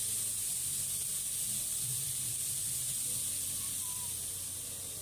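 Water hissing as it boils off a large hot iron griddle, loudest at first and slowly dying away.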